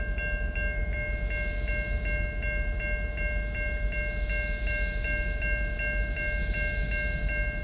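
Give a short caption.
Railroad crossing bell ringing steadily while the crossing is active, over the low rumble of an approaching freight train's diesel locomotives.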